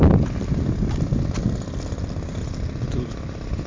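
The DLE 30cc single-cylinder two-stroke petrol engine of a model Sbach aerobatic plane idling steadily, heard from down the runway. A loud burst of low noise fills the first half second.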